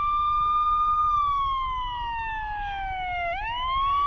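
Wailing alarm siren: one tone holds high, slides slowly down over about two seconds, then sweeps quickly back up near the end.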